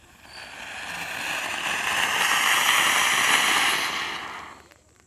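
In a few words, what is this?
firework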